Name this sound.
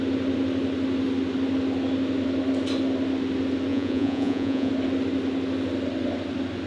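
fan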